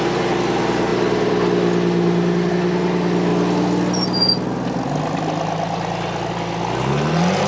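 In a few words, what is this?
engine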